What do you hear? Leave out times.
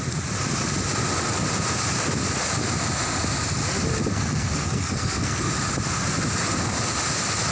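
Small sea waves breaking and washing up a sandy beach in a steady rush and hiss, with wind rumbling on the microphone.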